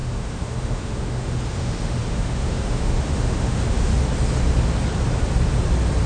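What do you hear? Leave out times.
Steady low hum and hiss of room tone in a quiet church sanctuary, slowly growing louder.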